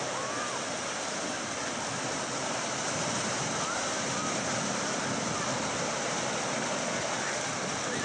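Steady wash of small surf breaking on a sandy beach, with faint scattered voices of bathers in the distance.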